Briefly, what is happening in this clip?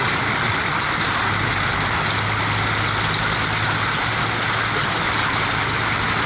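Muddy field water pouring steadily over a bamboo-slat mat fish trap, a continuous rushing trickle.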